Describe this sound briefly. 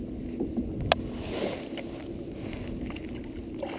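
Water sloshing and lapping at a wooden dock.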